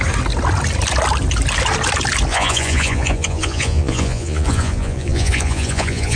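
Small, irregular water splashes and trickling in shallow water, clustered between about one and three seconds in, over a steady low rumble.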